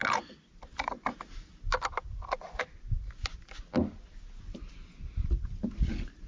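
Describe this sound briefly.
Plastic parts of a Cafflano Kompresso portable espresso maker being handled, fitted together and set down on a wooden table: irregular clicks, knocks and short scrapes.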